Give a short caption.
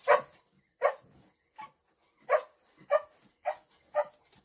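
Dry hay rustling as a dog digs and roots through it.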